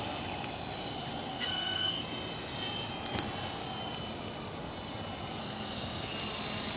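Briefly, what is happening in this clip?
Align T-Rex 450 electric RC helicopter in flight: a steady high-pitched whine from its motor and drivetrain, wavering a little in pitch.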